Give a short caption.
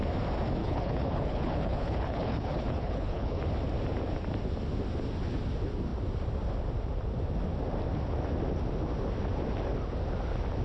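Steady road noise from a car driving on a rain-soaked road: tyres hissing on wet asphalt, mixed with wind buffeting the microphone.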